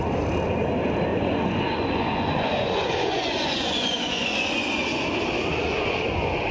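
A-10 Thunderbolt II jet flying past overhead, its twin TF34 turbofans giving a steady rush with a high whine that falls in pitch a few seconds in as it goes by.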